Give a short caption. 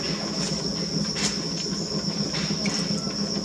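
Potter's wheel turning steadily under a large clay jar being thrown by hand, with a steady low hum and a constant high-pitched whine, and faint scattered clicks.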